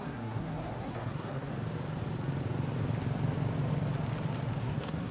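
Steady low rumble of a vehicle engine running, with a light hiss over it.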